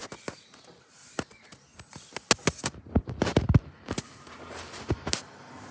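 Irregular sharp taps and knocks close to the microphone, several a second and uneven in loudness, over a faint background.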